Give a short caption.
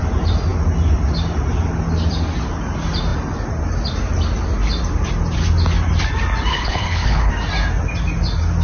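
Outdoor insect and bird ambience.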